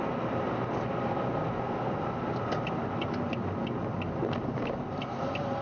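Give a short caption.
Car driving slowly, heard from inside the cabin: steady engine and road rumble with a faint steady whine.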